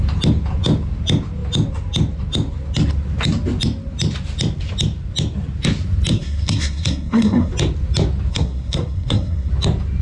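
A hammer striking a thin steel spike held against a brick wall, likely a thick nail being driven into the mortar. The blows are steady, about two to three a second, over a low background rumble.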